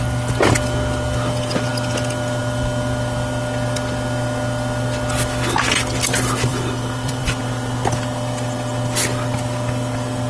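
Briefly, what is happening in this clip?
Occasional sharp clicks and taps of small hand tools on a workbench while tiny surface-mount resistors are placed and soldered, over a steady low electrical hum.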